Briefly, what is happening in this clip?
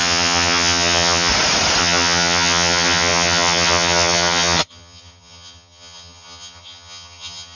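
Small woodland waterfall rushing steadily as it cascades down a rock stream bed.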